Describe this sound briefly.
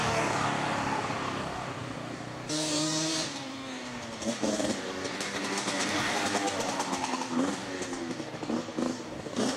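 Small dirt bike engines running and revving as riders pass, the engine pitch rising and falling with the throttle.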